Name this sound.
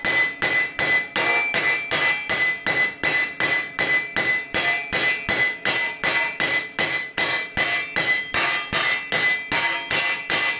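hammer on anvil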